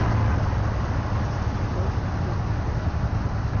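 Auto rickshaw's small engine running with road noise as it drives along, heard from inside the open passenger cabin as a steady low drone.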